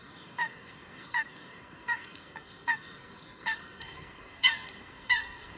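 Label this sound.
coot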